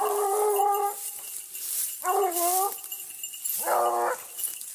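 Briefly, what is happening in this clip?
A pack of Basset Bleu de Gascogne hounds giving tongue, the typical baying of scent hounds working a line.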